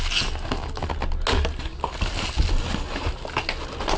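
Hands opening and handling a cardboard trading-card box: rustling and crinkling with a few scattered sharp clicks and knocks, the sharpest about one and a half seconds in.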